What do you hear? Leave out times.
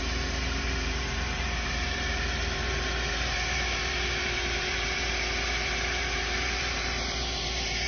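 Hydraulic excavator's diesel engine running steadily under a constant hiss, with no hammering or impacts.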